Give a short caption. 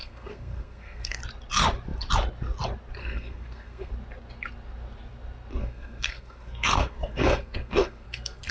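Crunching and chewing of pork chicharon (fried pork rinds): many crisp cracks in clusters.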